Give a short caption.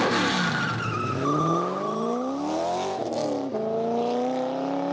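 Car engine revving.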